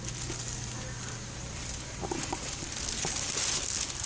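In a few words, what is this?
plastic bag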